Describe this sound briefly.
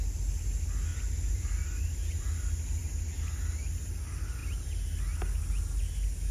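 Wind buffeting the microphone as a steady low rumble.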